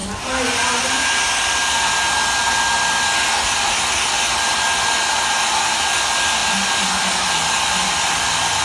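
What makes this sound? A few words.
hair dryer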